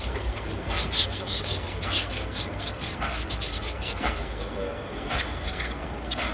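Emery board nail file rasping on a rooster's claws in quick short strokes, about four a second, then a few single strokes near the end.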